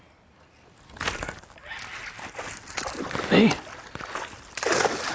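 A hooked smallmouth bass splashing and thrashing at the water's surface beside the boat. A sudden sharp sound comes about a second in, and the splashing grows louder toward the end. A man gives a short shout partway through.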